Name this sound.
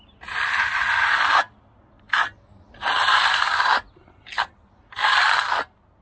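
concrete float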